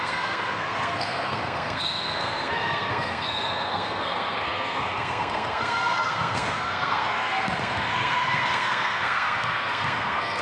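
Indoor court game sounds: a basketball bouncing, sneakers squeaking in short high chirps, and voices in the background, echoing in a large hall.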